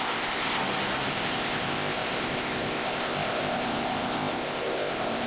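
Heavy rain pouring steadily, a dense even hiss, with a low engine hum from traffic underneath.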